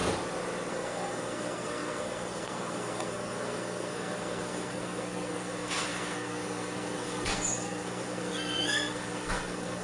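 Steady electric hum of the aquarium's pump equipment running, with two brief soft knocks in the second half.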